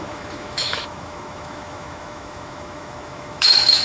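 Metal clinking from a disc golf basket: a short clink about a second in, then a louder metallic clash near the end that keeps ringing.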